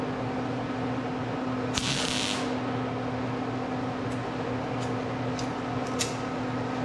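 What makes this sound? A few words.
welder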